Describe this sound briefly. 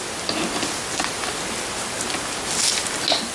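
Scattered sharp metallic clicks and clinks of tools and parts being handled while the ignition cover and rotor come off a Puch Maxi moped engine, with three louder sharp knocks spread through.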